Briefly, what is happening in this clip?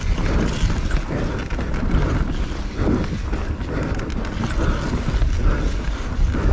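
Mountain bike riding fast over rough ground: wind buffeting the microphone, with tyres rumbling and the bike rattling and knocking over bumps.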